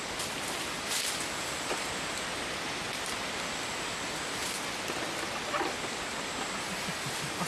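Steady outdoor hiss with a few short, light rustles and wooden knocks as a small wooden birdhouse is handled and hung against a tree trunk.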